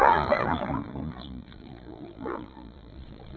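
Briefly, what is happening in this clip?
African wild dogs and baboons clashing.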